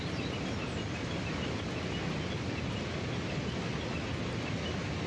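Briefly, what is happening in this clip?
Forest waterfall and the cascade below it: a loud, steady rush of falling and churning water.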